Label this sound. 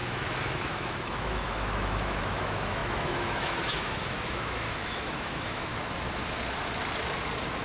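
road traffic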